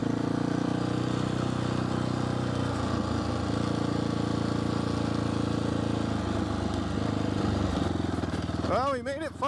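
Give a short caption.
1994 Honda XR650L's single-cylinder four-stroke engine running as the bike is ridden.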